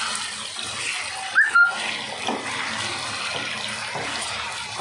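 Chicken pieces frying in hot oil in a non-stick pan, sizzling steadily while being stirred with a wooden spatula. About one and a half seconds in comes a short sharp clatter with a brief high squeak.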